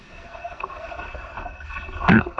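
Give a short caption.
Water sloshing and gurgling around a spearfisher's underwater camera as he moves through a river at night.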